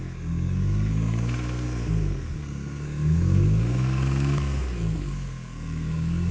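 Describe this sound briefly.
A car engine is revved up and down again and again. The owner diagnoses rod knock and finds metal flakes in the oil.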